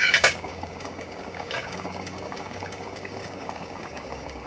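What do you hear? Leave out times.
Utensils knocking and clinking against a cooking pot and a ceramic plate as a piece of chicken is served out of a simmering stew.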